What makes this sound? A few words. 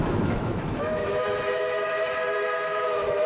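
steam whistle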